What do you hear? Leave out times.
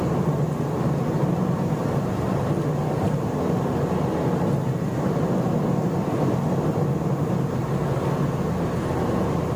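Steady in-cabin driving noise of a 2012 Ford Fiesta under light throttle: engine and tyre hum, even and unbroken.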